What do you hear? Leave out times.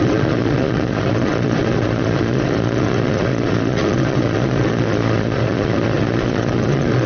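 Steady low hum over a constant hiss.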